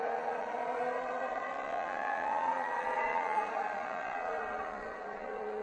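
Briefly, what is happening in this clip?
A feral choir of many voices holding long, overlapping tones, several sliding slowly up and down in pitch.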